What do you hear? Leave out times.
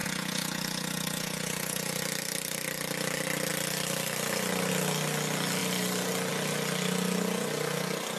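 Small single-cylinder-style engine of a riding lawn tractor running steadily as it drives across snow.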